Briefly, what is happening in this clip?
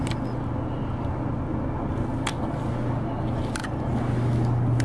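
Steady low hum with a few short, sharp clicks and taps scattered through it, as a pet chinchilla scrambles about on a lap and the tile floor close to a handheld camera.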